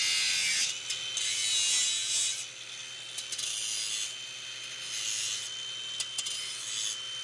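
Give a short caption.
A power tool cutting an over-long bolt down to length.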